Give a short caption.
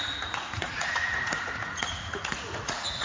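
Table tennis rally.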